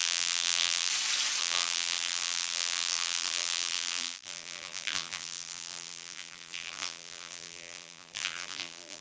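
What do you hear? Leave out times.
Mathi sardines shallow-frying in hot oil in an iron pan, a loud steady sizzle.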